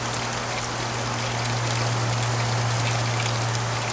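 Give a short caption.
Steady even hiss with a low steady hum underneath, and no distinct events.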